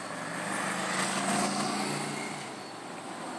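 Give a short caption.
Road traffic on a city street, picked up by a smartphone's built-in microphone.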